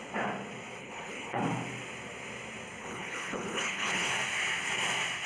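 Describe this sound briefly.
Metal utensils knock and clink against a steel saucepan on a gas stove several times.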